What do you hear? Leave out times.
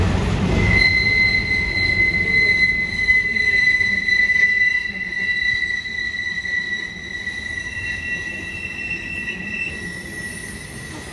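Union Pacific double-stack intermodal well cars rolling past on a tight curve: a loud rumble and clatter of steel wheels on rail, broken by short high-pitched wheel squeals.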